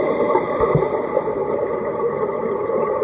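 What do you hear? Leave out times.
Scuba diver breathing underwater through an open-circuit regulator.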